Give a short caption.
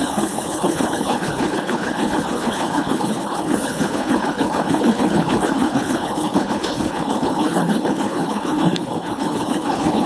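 Brother PE460LDV embroidery machine starting up and stitching steadily, its needle running at a fast, even rate. It is resuming after its automatic thread trim between the separately coloured letters of the design.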